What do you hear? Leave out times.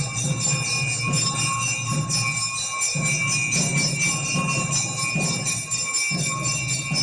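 A temple bell ringing continuously in a steady metallic peal throughout a puja.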